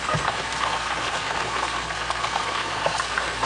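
Chicken wings deep-frying in a pot of hot oil: a steady bubbling sizzle with small pops and crackles.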